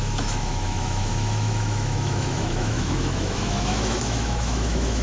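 Tractor engine running steadily under load, driving a PTO-powered stalk shredder through sunflower stalks. The low engine note drops a little about three and a half seconds in.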